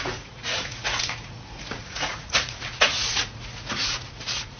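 Short, irregular scraping and rustling as a machined 303 stainless steel shaft is handled and taken out of the milling setup among loose metal chips, over a faint steady low hum.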